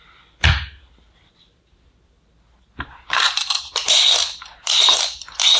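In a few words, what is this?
vegetable peeler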